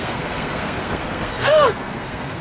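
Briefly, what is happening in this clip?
Steady rushing of a mountain creek or small waterfall tumbling through a snowy gully.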